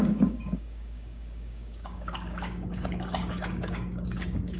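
Great Pyrenees puppy eating from a bowl: irregular chewing and small clicks, with a sharp knock about a third of half a second in. From about one and a half seconds in come wetter, sloppy chewing and clicks in a stainless steel bowl, over a steady low hum.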